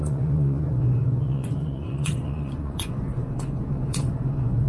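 A person chewing a mouthful of spaghetti, with about six sharp wet mouth clicks spread over a few seconds, over a steady low hum.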